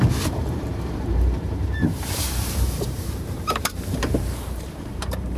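Side-by-side UTV running over a rough, snowy dirt track, heard from inside its cab as a steady low rumble. A few sharp clicks and knocks come in the second half.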